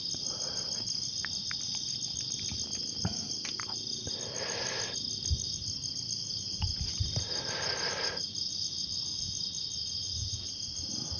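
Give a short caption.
Night chorus of crickets and other insects: a dense, steady, rapidly pulsing high-pitched trilling, very noisy.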